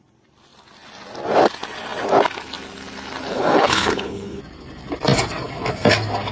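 A car tyre rolling over and crushing objects on concrete, heard as a series of crunches and crackles after a short silent gap. First an inflatable toy and potato-chip bags, then cardboard chip tubes full of coloured liquid give rapid crackling and popping near the end.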